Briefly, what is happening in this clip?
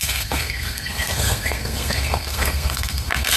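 Rustling, crackling and snapping as a bamboo grove is worked through on foot, with dry leaves and bamboo stems being handled and bamboo shoots being broken off.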